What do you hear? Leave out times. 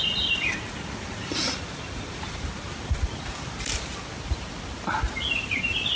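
Schrade SCHF36 knife blade shaving a wooden stick in short strokes, heard as scattered scrapes and sharp clicks.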